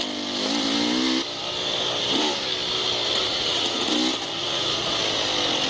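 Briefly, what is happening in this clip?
Dirt bike engine revving as it is ridden along a trail.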